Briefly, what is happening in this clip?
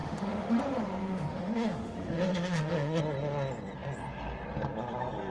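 World Rally Car turbocharged four-cylinder engines revving hard, the pitch climbing and dropping again and again through gear changes and throttle lifts as the cars slide around a loose, dusty loop, with a few sharp cracks.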